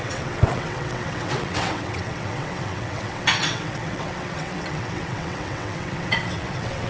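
A knife and metal kitchenware clinking a few times, the loudest about three and a half seconds in, over a steady low hum.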